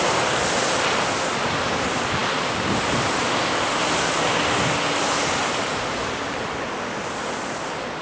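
Large fountain's many water jets shooting up and splashing down into the basin: a steady rushing hiss of falling water, easing a little near the end.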